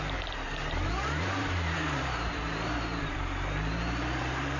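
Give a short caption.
A car engine starting and revving up and down several times.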